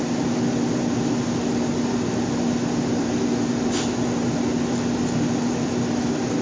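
Steady mechanical hum with a low, even tone, like a running motor or fan in a workshop. A sharp click comes about four seconds in, followed by two faint ticks a second later.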